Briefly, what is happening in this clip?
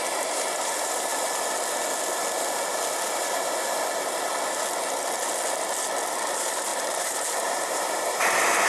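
Clicks and rattles of metal stove parts being handled.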